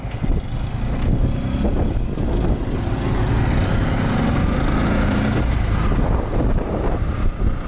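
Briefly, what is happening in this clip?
Motorcycle engine running under way, mixed with wind buffeting the microphone on the fuel tank, a continuous rough rumble.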